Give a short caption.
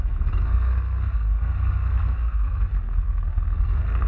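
Race kart engine running continuously at racing speed, heard through a camera mounted on the kart, with a heavy low rumble throughout.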